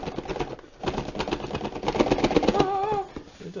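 Rapid crackling and rustling of packaging as an item is pulled out of a box. About three seconds in comes a short wavering cat's meow.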